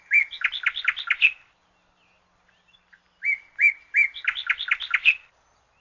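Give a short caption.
A bird singing.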